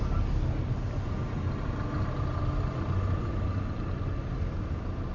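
Vehicle engine idling, a steady low rumble with a faint hum.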